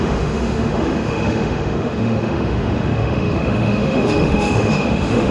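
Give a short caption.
New York City Subway E train pulling out of the station, its wheels and motors rumbling on the rails with a thin, high wheel squeal.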